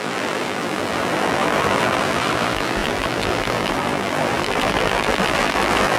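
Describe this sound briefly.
Ocean surf.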